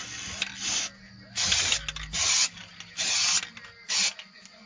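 Aerosol spray-paint can sprayed onto the water of a hydro-dipping tank in about six short bursts, each under a second long, with pauses between them.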